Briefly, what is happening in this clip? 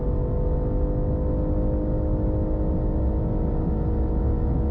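BMW M3 engine at full throttle, accelerating hard through the gears.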